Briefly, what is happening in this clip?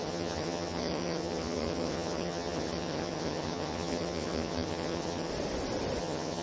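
River in flood rushing through rapids over rocks: a steady, unbroken rush of churning water.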